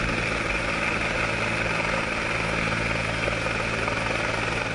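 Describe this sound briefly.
Hovering helicopter running steadily overhead, its rotor and turbine close above, with the rotor wash blowing on the microphone.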